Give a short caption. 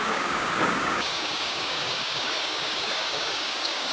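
Steady rush of heavy rain and floodwater flowing fast down a street.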